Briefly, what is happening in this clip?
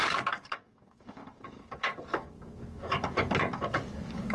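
Impact wrench hammering as it runs the engine's motor mount bolts tight.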